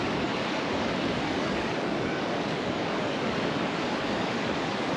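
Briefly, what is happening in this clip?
Small ocean waves breaking and washing over shallow water, a steady rushing surf.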